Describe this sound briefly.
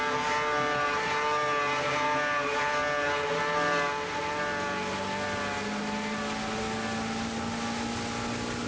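Engines running hard at high revs as a snowmobile skims across open water with personal watercraft alongside.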